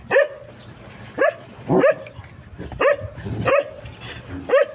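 Dog barking: six short, high barks, roughly one a second at uneven spacing.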